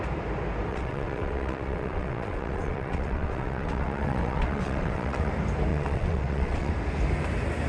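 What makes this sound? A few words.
train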